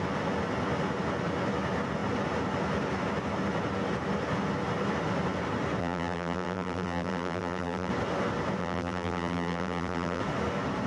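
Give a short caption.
Steady flight-deck noise of an airliner on approach: an even rush of air with a low hum underneath, unbroken throughout.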